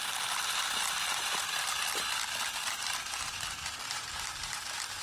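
Radio-control toy tarantula walking, its small geared motor whirring steadily with a rapid run of faint clicks from the leg mechanism.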